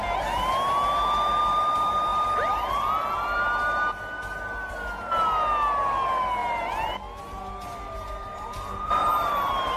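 Police car sirens wailing, more than one at once and overlapping, each rising, holding, then slowly falling.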